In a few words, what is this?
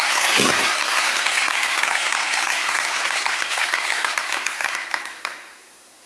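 applause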